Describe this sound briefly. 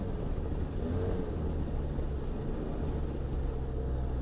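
Arctic Cat Wildcat Trail 700 side-by-side's twin-cylinder engine under way.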